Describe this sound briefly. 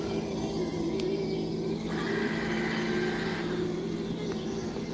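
3D-printed robot lawn mower's electric motors running with a steady hum, its pitch wavering slightly as it drives and turns on the grass.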